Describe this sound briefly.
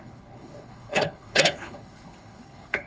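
Sharp metal clacks and scrapes as a new sway bar link's stud is forced up, down and sideways to line it up with its hole in the strut bracket.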